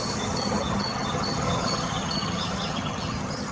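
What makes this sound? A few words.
insects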